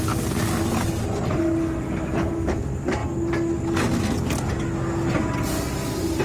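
Posch K-650 firewood processor running: a steady machine drone with a humming tone that cuts in and out, while logs knock and crack as they are fed along the infeed. A harsher hiss drops away about half a second in and returns near the end, as sawdust flies at the saw.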